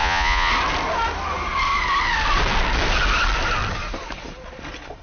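Car tyres screeching in a hard skid, a wavering high squeal for about four seconds, then fading out with a few short knocks as the crash plays out.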